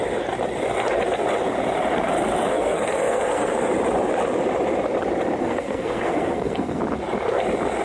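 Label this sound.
skateboard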